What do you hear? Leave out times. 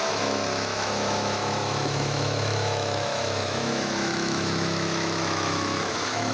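Electric jigsaw (Sencan) sawing through the top of a blue plastic drum, its motor running steadily while the reciprocating blade cuts the plastic.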